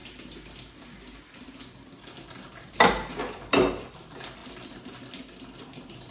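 Dishes being hand-washed in a stainless steel kitchen sink: faint wet rubbing and small clinks of ceramic plates, with two loud clatters of crockery, one a little after two and a half seconds in and another just after four.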